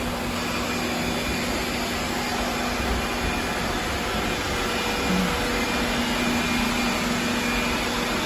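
Robot vacuum cleaners running on a hardwood floor: a steady whir from their suction motors with a constant low hum underneath.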